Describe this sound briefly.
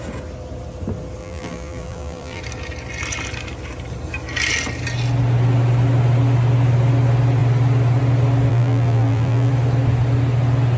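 Wood campfire crackling with scattered pops.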